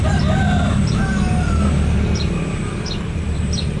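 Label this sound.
rooster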